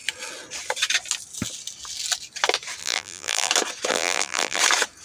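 Small kraft-paper packet being pulled open and handled, giving irregular paper crinkles, rustles and crackles, busiest from about three to four and a half seconds in.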